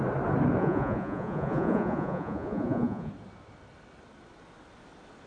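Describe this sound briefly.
Jet roar of the JF-17 Thunder's single Klimov RD-93 turbofan as the fighter flies display manoeuvres overhead.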